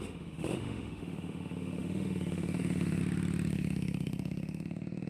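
Harley-Davidson V-twin motorcycle engine running with a pulsing beat, then rising in pitch near the end as it is revved. A sharp click sounds shortly after it starts.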